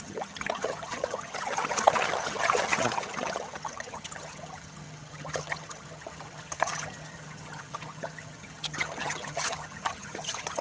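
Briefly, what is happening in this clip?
Pond water splashing and lapping, with many small irregular splashes and plops as fish crowd and churn at the surface.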